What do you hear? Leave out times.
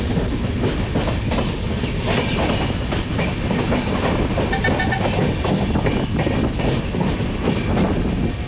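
Indian Railways express passenger train running on the rails, heard from an open coach doorway: a steady rumble of the wheels with rapid, irregular clickety-clack over the rail joints.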